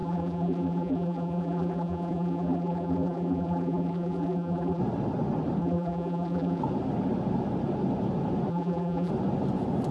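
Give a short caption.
Steady low rumble of cars idling in a stopped queue, heard from inside a stationary car's cabin, with a couple of faint clicks.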